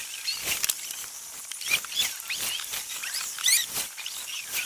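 Breast feathers and skin of a Canada goose being plucked and pulled apart by hand: a string of short, irregular scratchy rips and tearing sounds.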